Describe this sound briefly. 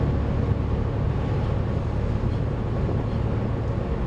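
Volvo B7TL double-decker bus under way, heard from inside the upper deck: the engine and driveline run with a steady low hum and the vacuum-cleaner-like 'hoover' whine that this bus is known for.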